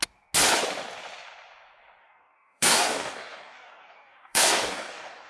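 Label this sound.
rifle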